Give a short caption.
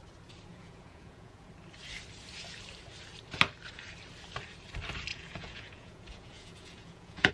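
Gloved hands sprinkling garlic powder from a shaker bottle and rubbing it into a raw whole chicken on a metal sheet pan: soft shaking and rubbing noises with several sharp clicks and knocks.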